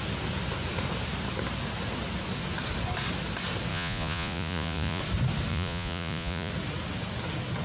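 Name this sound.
wind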